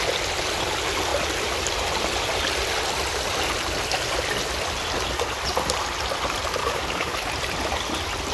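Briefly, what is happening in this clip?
Shallow creek running steadily over stones and gravel, a constant babble of water.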